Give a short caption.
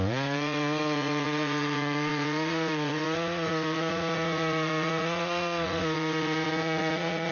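Two-stroke chainsaw cutting through logs at full throttle. The engine note drops as the throttle is released and rises again for the next cut.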